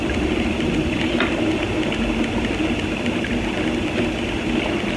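Steady low background hum and hiss, with one faint click about one and a half seconds in.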